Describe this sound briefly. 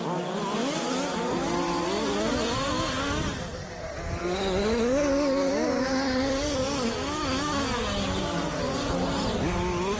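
Several radio-controlled short course trucks racing, their motors whining and constantly rising and falling in pitch as they accelerate and slow through the corners.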